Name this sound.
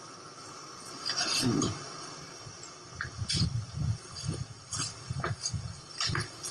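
footsteps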